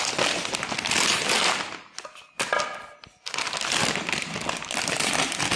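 Plastic packaging of a stainless-steel shower hose crinkling as it is handled, pausing briefly about two seconds in.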